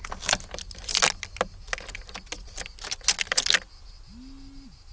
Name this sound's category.
Sound effects > Vehicles